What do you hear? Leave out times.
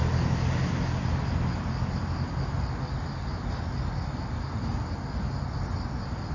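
Crickets chirping in the night.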